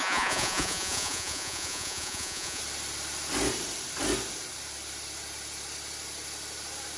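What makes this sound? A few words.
diesel engine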